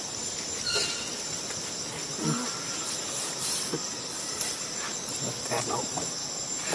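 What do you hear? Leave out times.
Steady high buzzing of insects, with a few brief squeaky calls from macaques.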